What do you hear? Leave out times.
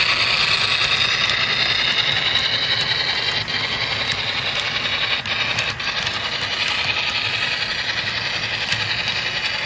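HO scale model trains running on track, with light clicks from the wheels and a steady rumble.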